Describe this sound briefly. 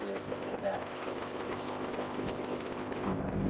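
Wind buffeting the microphone, a steady loud rush, over the wash of choppy sea.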